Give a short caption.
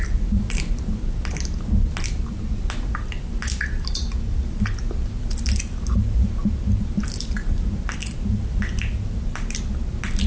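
Close-up wet mouth sounds of a tongue and lips licking a camera lens.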